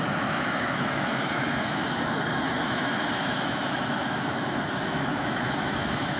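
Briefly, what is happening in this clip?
Saab JAS-39 Gripen jet engine running on the flight line: a steady loud rush with high whines.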